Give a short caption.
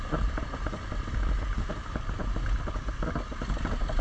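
Hero XPulse 200's single-cylinder engine running continuously while the motorcycle is ridden, with wind buffeting the action camera's microphone. The loudness wavers but never drops out.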